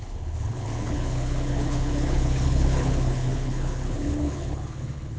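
A motor vehicle passing by, its low engine hum swelling to its loudest about halfway through and then fading.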